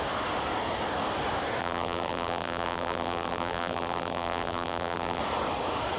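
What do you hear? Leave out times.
Steady rain, an even rush of noise that holds at one level without breaks.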